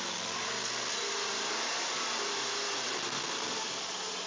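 Off-road rig's engine revving hard under load as it climbs a steep dirt hill, dropping off sharply near the end.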